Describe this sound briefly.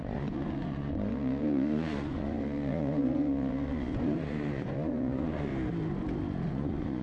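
Motocross dirt bike engines revving hard and backing off, the pitch rising and falling over and over as the throttle opens and closes.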